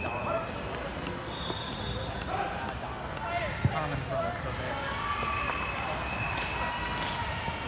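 Murmur of background voices in a large sports hall, with a few short high squeaks and a single sharp knock about three and a half seconds in.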